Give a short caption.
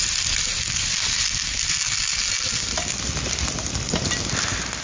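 Marinated chicken and vegetables sizzling on a charcoal grill while melted butter is brushed over them, with scattered sharp crackles.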